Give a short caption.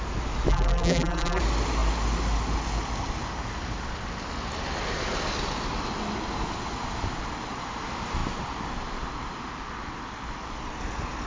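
Cars driving past on an expressway.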